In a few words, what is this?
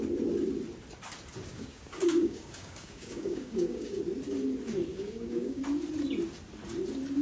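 pigeon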